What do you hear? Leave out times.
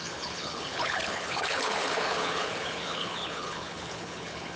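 Outdoor ambience of softly trickling water.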